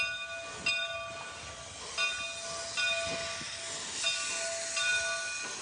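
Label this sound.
locomotive bell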